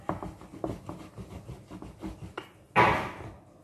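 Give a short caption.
Wooden rolling pin rolling over slices of sandwich bread and knocking on a wooden cutting board.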